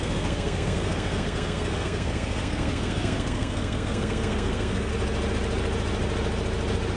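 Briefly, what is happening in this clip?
1959 Chevy Viking tow truck's engine idling steadily.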